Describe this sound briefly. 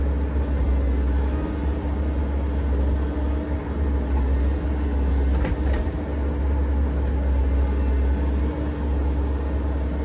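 Excavator's diesel engine running steadily, a deep rumble with a constant hum over it.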